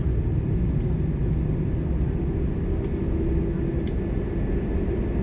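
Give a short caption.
Steady low hum and rumble inside a jet airliner's cabin, its engines idling while it waits on the ground before take-off.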